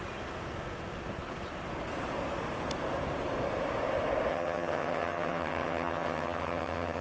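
Airbus A319's CFM56 jet engines on the landing rollout: a steady jet roar that swells to its loudest about halfway through and dies away near the end.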